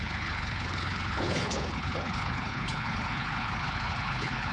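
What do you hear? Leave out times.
Engine of a homemade tracked rice-hauling carrier running steadily as the machine crawls up steel ramps onto a trailer, with a few sharp metallic clanks.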